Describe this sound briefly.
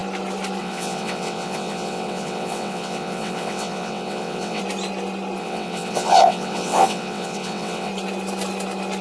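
A steady machine hum with several fixed pitches, over which a few brief squeaks and rustles come from the mattress protector being pulled over the mattress.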